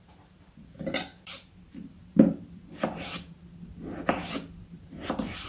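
Kitchen knife slicing raw potatoes on a hard cutting board: a series of rasping cuts about once a second, with a sharper knock of the blade on the board about two and a half seconds in.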